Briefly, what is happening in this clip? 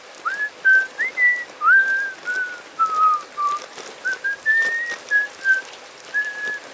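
A person whistling a tune: clear single notes held briefly and mostly stepping downward, in several phrases with short breaks.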